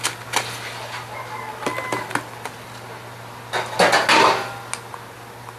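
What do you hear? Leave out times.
Young parakeets pecking at crumbled food on newspaper: irregular sharp beak taps and scratchy clicks on the paper.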